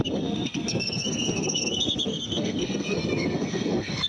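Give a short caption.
Wind rumbling on the microphone over the short clacks of two Laysan albatrosses bill-fencing in their courtship dance.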